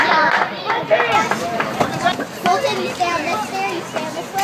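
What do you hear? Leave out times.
Indistinct chatter and calls from people around a baseball field, with scattered sharp knocks and claps.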